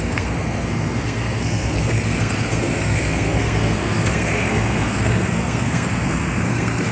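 Steady rumble of road traffic, an even background hum of passing cars with no single vehicle standing out.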